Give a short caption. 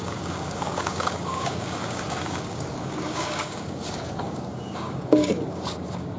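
Water and live freshwater crabs poured from an aluminium basin into a plastic colander, the water splashing and trickling through the colander into the basin below.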